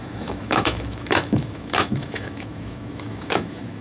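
Glossy Panini Optic basketball cards being flipped through by hand, each card slipping off the stack with a short, sharp snap. There are three snaps about half a second apart starting about a second in, and one more near the end.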